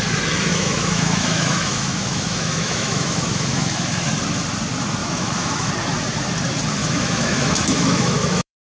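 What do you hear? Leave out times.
Outdoor background noise of indistinct voices and road traffic.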